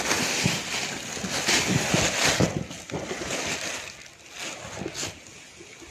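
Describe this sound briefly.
Rustling and soft knocks of clothes, plastic bags and a cardboard box being rummaged through by hand.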